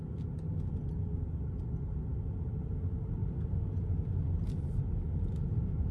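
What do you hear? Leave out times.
Steady low rumble of a car driving along a wet road, heard from inside the cabin.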